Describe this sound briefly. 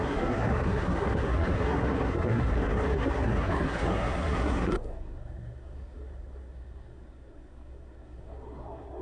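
Freight train's diesel locomotive air horn sounding a short blast.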